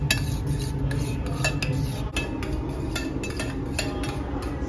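A metal spoon beating raw egg in a small stainless steel bowl, clicking irregularly against the bowl's side, with the strongest click about a third of a second in.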